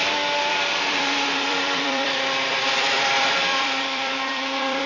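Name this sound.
router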